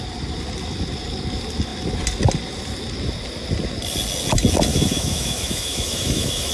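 A Buddy P40 rolling over pavement: steady wheel and road rumble with mechanical rattling. Sharp knocks come about two and a half seconds in and again twice around four and a half to five seconds in, as from jolts over bumps.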